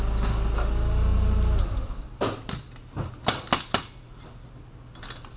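A low mechanical drone with a steady tone stops about two seconds in. It is followed by several sharp knocks and clacks, over a faint steady hum.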